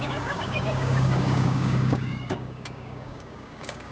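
Van engine idling steadily, left running unattended; the hum grows louder over the first two seconds, then eases off. A sharp click comes near the end.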